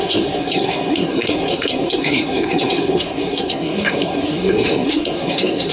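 Cat licking food off a plastic surface: a faint run of small wet tongue clicks, several a second and irregular.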